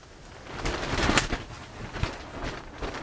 In a plastic greenhouse, Taavi Tulev
30 September 2009, 22:38